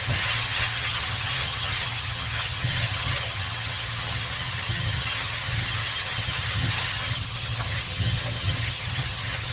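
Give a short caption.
Garlic sprout and prawn stir-fry sizzling in a pan while being stirred.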